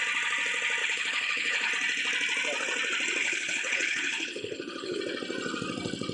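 KD 500 WG mini rice mill running, its small petrol engine beating rapidly and steadily under the hiss and rattle of the milling mechanism. About four and a half seconds in, the hiss drops away and the engine's pulsing comes to the fore.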